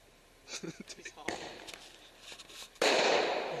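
A firework going off: a sharp crack about one and a half seconds in, then a loud bang about three seconds in whose noise dies away over about a second.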